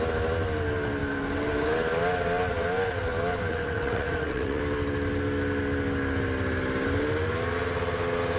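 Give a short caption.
Snowmobile engine heard close from the rider's seat while riding.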